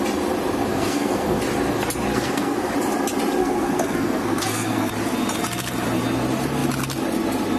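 Crisp roasted khichiya papad crackling and snapping in scattered sharp clicks as it is handled and pressed onto a paper plate, over a steady background rumble.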